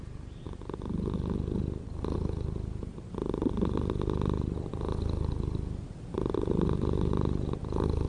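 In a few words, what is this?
animal rumble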